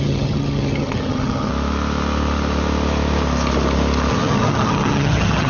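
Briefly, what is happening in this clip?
Small motor scooter engine coming up a dirt track, growing steadily louder as it approaches.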